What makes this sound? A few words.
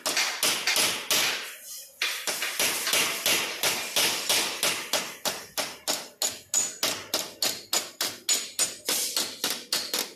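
hammer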